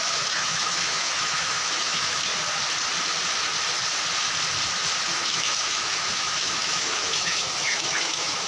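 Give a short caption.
Heavy rain falling steadily, with water streaming off the edges of corrugated metal roofs. An even, unbroken hiss that holds the same level throughout.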